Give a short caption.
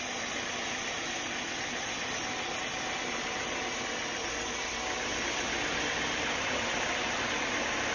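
Band sawmill sawing lengthwise through a young teak log: the blade running steadily through the wood over the machine's motor.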